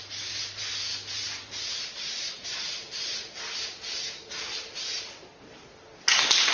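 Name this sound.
spray can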